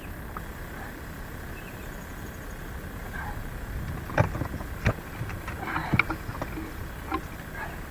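Knocks and thumps on a small boat's deck as an angler shifts his feet and gear while fighting a fish. There is a steady low rumble underneath, and the sharp knocks come only in the second half, the loudest about four seconds in and again near the end.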